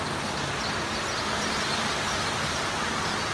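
Surf breaking and washing over a sandy, lava-rock shoreline: a steady, unbroken hiss of waves.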